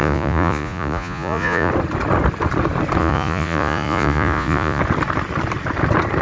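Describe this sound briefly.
Horse pulling a two-wheeled wooden cart at speed on a paved road: hoofbeats and cart noise mixed with wind on the microphone and a motor running, with voices shouting over the top.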